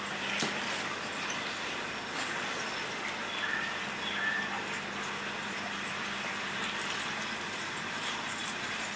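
Steady rush of moving water with a low steady hum from a reef aquarium's pumps and circulation. There is a single sharp click about half a second in.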